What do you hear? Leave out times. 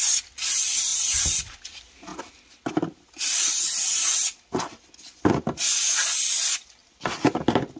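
Aerosol can of Mothers Back-to-Black trim and plastic restorer spraying in a series of hisses: several quick short squirts.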